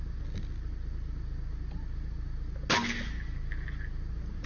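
A single shot from a .30-calibre Hatsan Hercules Bully PCP air rifle, one sharp crack about three seconds in that rings briefly after, over a steady low hum.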